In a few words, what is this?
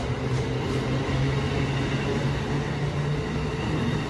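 passenger train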